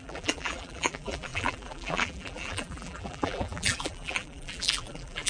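A person chewing a mouthful of food close to the microphone, with many small irregular mouth clicks and smacks.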